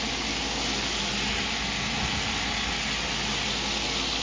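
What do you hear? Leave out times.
A BE 20-inch Whirl-A-Way flat surface cleaner hissing steadily as its spinning jets blast wet block paving, under the steady running of the pressure washer.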